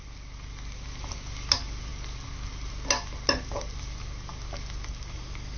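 Chopped garlic and salted fish sizzling gently in oil in a clay pot, stirred with a spoon. The spoon knocks against the pot once about 1.5 s in and three times between about 3 and 4 seconds in.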